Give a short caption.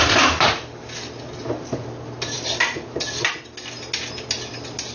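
Kitchen knife cutting carrots and a cucumber on a wooden cutting board.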